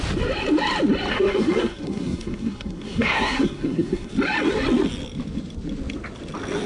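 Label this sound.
fishing reel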